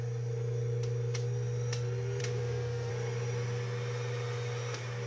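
Oster 12-speed blender's motor running steadily with no jar fitted, its new drive coupling spinning bare, with a few light ticks. It is the test run after the coupling was replaced.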